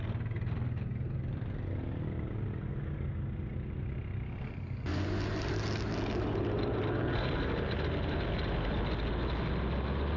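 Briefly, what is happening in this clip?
360 sprint car's V8 engine heard from the cockpit, running low and steady.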